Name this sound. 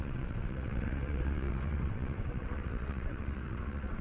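traffic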